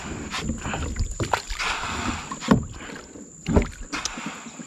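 Double-bladed kayak paddle dipping into the river in sharp strokes about a second apart, with water rushing and splashing between them.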